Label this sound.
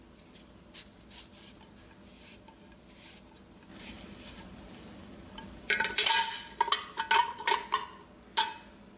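metal plate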